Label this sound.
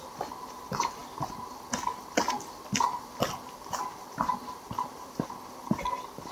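footsteps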